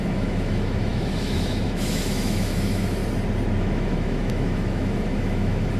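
A steady low mechanical rumble and hum that does not change in level, with a brief rise of hiss about one and a half to three seconds in.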